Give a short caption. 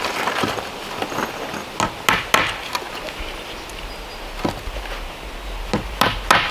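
Hand tools striking wood and stony ground in sharp blows.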